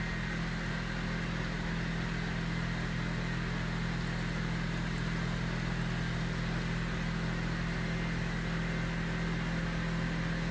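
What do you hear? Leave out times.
Volute sludge screw press dewatering unit running.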